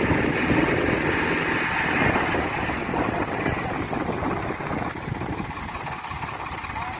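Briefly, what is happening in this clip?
Diesel tractor engines working hard under load while one tractor tows another out of deep mud.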